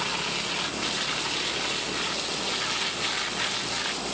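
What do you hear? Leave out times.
High-pressure water jet hissing steadily as it washes insulator strings on a live power line, over the steady low running of the pump's engine.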